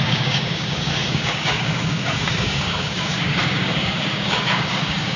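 Diesel engine of heavy construction machinery idling steadily, a low even hum.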